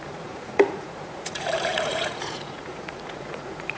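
Thin clay slip squeezed out of a squeeze bottle: a click about a second in, then a short squirt of liquid slip lasting about a second.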